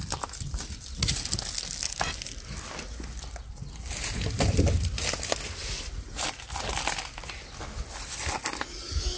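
Irregular rustling and crinkling of dry straw and plastic litter, with scattered small clicks and a soft low thump about four and a half seconds in, as the donkey's hoof is shifted and handled.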